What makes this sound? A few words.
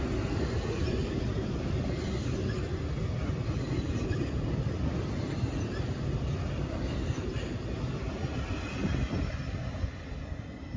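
freight train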